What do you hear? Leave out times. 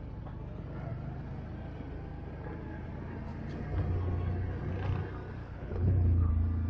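Quad bike (ATV) engine running steadily under the rider, heard from the onboard camera.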